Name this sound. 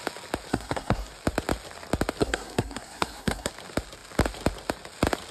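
fireworks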